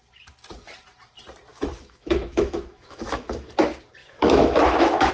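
Knocks and rustling as cardboard and fleece cage items are handled and lifted out of a guinea pig enclosure. A louder, rougher rustle comes about four and a half seconds in.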